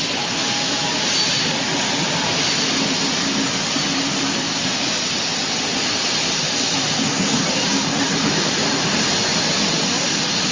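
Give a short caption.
Steam locomotive 3016 hissing steadily, with steam jetting from its open cylinder drain cocks as it works a passenger train away, the carriages rolling past on the rails.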